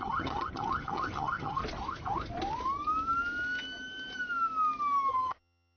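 Police car siren on the yelp setting, rapid rising sweeps about four a second, switching about two and a half seconds in to a slow wail that rises, holds and starts to fall, over the patrol car's road noise. All sound cuts off suddenly a little over five seconds in.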